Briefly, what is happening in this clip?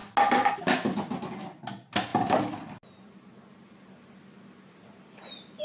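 A run of short pet clips.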